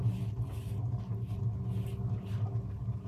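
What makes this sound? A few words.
rumble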